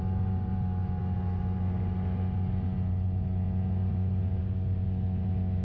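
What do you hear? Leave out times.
Hangkai 6 hp outboard motor running at speed, pushing an inflatable boat: a steady, unchanging engine drone.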